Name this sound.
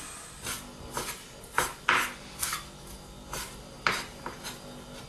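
knife chopping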